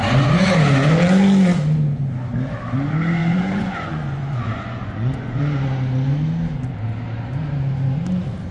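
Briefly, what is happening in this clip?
A drifting car: its engine revs up and down over and over.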